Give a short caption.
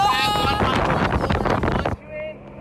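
Wind buffeting the microphone and water rushing past a motorboat running fast.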